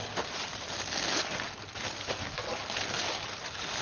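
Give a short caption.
Aluminium foil crinkling and rustling irregularly as hands tear open the foil wrapping of a clay-baked duck.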